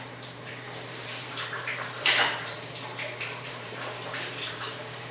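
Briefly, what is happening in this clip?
Water spraying from a hose nozzle into a concrete utility mop sink, a steady hiss.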